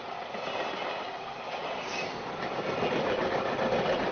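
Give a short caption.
Container freight train behind a JR Freight EF210 electric locomotive passing close by.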